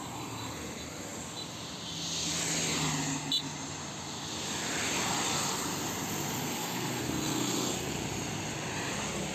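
Highway traffic passing close by: a large lorry's engine hum and tyre roar swell as it goes past, and more vehicles follow. There is one short sharp sound a little under three and a half seconds in.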